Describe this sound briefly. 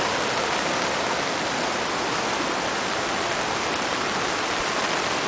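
Creek in flood after heavy rain, its muddy water rushing past in a steady, even wash of noise.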